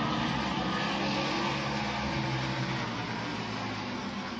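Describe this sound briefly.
Vintage stock car engines running loudly.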